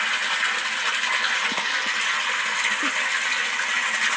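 Pumped water pouring from an inlet pipe into a partly filled water tank, splashing steadily on the water surface as the tank fills.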